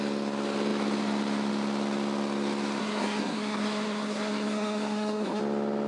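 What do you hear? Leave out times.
Tractor-driven chaff cutter (chop cutter) running steadily while green fodder is fed in and chopped: a steady engine hum under a constant rushing noise of cutting.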